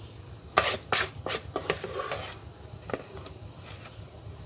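A spatula knocking and scraping against a bowl as cake batter is scraped into a baking pan: four quick knocks within about a second, a short scrape, then one more knock about three seconds in.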